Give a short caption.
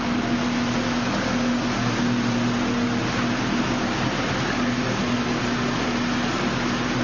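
Boat motor running steadily at a constant, even pitch as the boat moves along, over a steady hiss of water.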